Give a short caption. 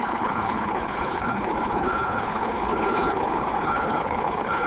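Volvo ECR88 compact excavator running as it tracks.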